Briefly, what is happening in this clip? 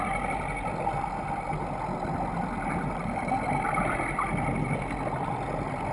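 Air-powered tote mixer running, its disc churning liquid in the tote: a steady watery wash.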